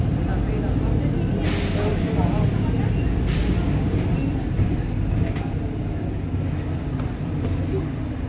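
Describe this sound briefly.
Volvo B290R city bus engine running with a steady low drone, heard from inside the cabin.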